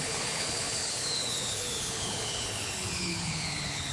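Homemade turbojet engine running with a loud rushing exhaust and a high turbine whine. From about a second in, the whine falls steadily in pitch as the engine spools down, with its afterburner unlit after a spark failure.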